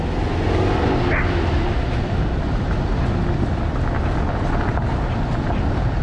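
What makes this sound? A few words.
dog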